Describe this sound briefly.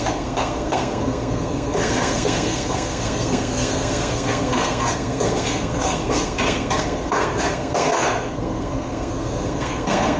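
Kitchen work sounds over a steady hum: scattered clinks and knocks of utensils and dishes.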